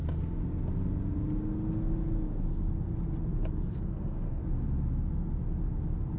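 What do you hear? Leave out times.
BMW car heard from inside the cabin at speed: steady low engine and road rumble.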